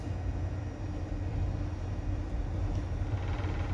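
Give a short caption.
Steady low drone of a ship's running engine and machinery, heard inside the wheelhouse, with a few faint clicks.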